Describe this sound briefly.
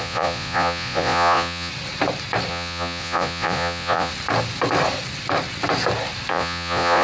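Diced onion sizzling as it sautés in melted butter in a frying pan.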